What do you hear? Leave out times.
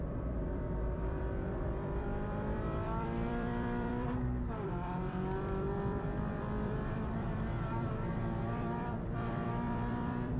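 2022 Subaru BRZ's 2.4-litre flat-four engine pulling hard on track, heard from inside the cabin.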